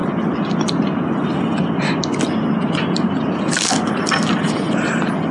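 Steady background hum of a busy indoor room, with a few sharp clicks and taps, the loudest about three and a half seconds in.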